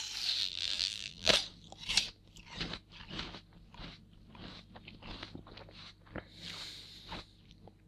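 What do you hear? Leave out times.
A crisp apple being bitten into and chewed.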